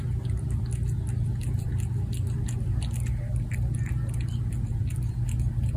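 A cat chewing wet salmon pâté from a plate: soft, repeated chewing with scattered small wet clicks over a steady low background hum. A short pitched sound comes near the end.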